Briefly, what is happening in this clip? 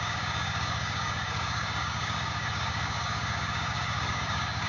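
Engine of a trailer-mounted portable sawmill running steadily.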